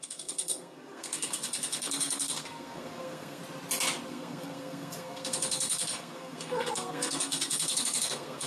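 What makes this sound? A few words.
ratchet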